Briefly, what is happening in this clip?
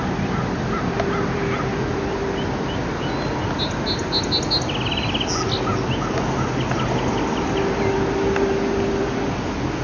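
Birds chirping over faint open-air ambience.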